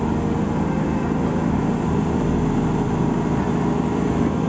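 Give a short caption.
Diesel engine of a SANY motor grader running steadily under load as the grader works its blade through a gravel road bed.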